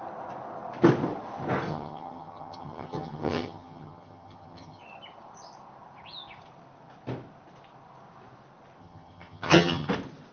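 Metal carburetor parts being handled with needle-nose pliers as the float bowl comes off a Briggs & Stratton carburetor: a handful of separate clinks and knocks, the loudest about nine and a half seconds in. A bird chirps briefly in the middle.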